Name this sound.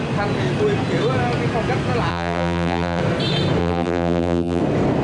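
street traffic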